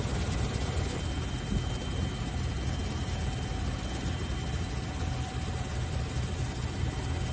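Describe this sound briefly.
Helicopter in flight: a steady low rotor throb with a constant whine above it.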